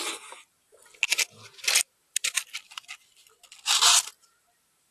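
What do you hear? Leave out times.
Eating by hand from steel plates.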